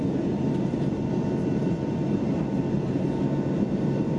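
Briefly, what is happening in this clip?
Airbus A321neo's Pratt & Whitney PW1100G geared turbofan engines heard from inside the cabin shortly after takeoff: a steady, even roar with a faint steady whine over it.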